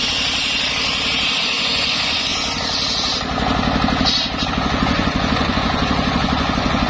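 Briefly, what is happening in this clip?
Stationary engine running steadily and driving a belted table circular saw as it rips sengon logs. The high whine of the blade in the wood comes and goes several times as the log is pushed through.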